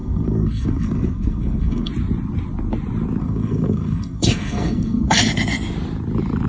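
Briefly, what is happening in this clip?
A very young kitten purring steadily, a low rumble.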